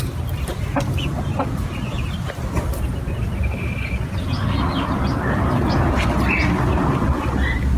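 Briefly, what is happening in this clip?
Chickens clucking, with short calls scattered through, over a steady low rumble.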